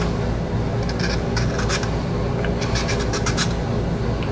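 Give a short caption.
Small hand file scraping on a briar tobacco pipe in short, irregular strokes: the last pass of filing to smooth out ridges.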